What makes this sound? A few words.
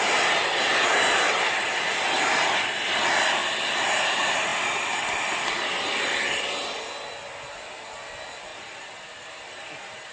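vacuum cleaner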